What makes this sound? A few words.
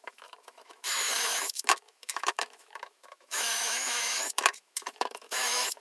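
power drill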